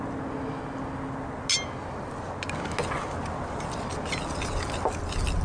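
Hot sauce bottle being handled and capped, with sharp clinks about one and a half seconds in and again about five seconds in, then a metal spoon clinking and scraping in a small stainless steel bowl as the sauce is stirred near the end.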